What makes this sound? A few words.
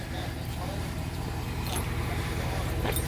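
wind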